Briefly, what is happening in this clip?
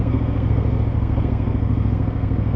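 KTM 1190 Adventure's V-twin engine running through an Akrapovic exhaust on a ride.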